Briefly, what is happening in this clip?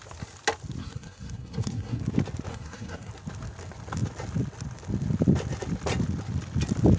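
Wind buffeting the microphone with knocks and rattles during a motorcycle ride down a narrow, bumpy dirt footpath.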